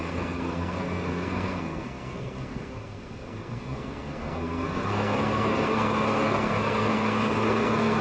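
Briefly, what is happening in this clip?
Personal watercraft engine driving a Flyboard through its hose.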